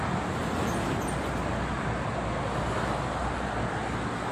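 Steady traffic noise of cars, trucks and buses passing on a multi-lane toll road.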